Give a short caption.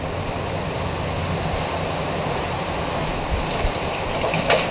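Strong storm wind blowing steadily, with intermittent rattling and banging from loosened corrugated metal storm shutters and a metal awning being worked loose.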